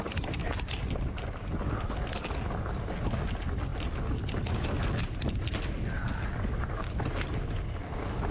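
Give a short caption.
Wind buffeting the microphone of a camera on a bicycle being ridden down a dirt trail, a loud steady rumble, with many sharp clicks and rattles from the bike and its tyres over the rough ground.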